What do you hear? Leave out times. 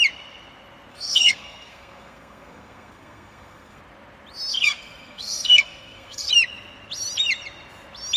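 Birdsong ambience.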